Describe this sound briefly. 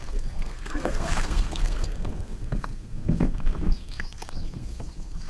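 Kayak paddle working the water.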